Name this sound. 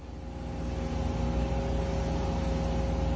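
motorboat engine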